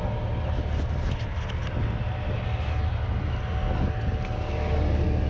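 Boat engine running at a steady speed: a continuous low drone with steady tones.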